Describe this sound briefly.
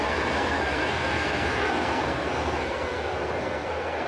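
Express passenger train hauled by an electric locomotive passing over a concrete railway viaduct.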